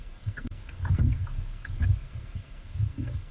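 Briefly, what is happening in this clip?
Boat's outboard motor running steadily at idle.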